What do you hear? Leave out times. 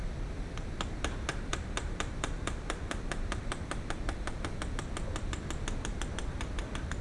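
Sharp clicking from hand-tool work at a bench vise: a short run of five clicks.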